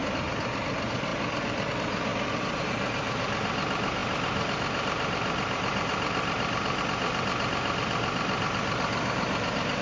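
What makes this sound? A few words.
tractor engine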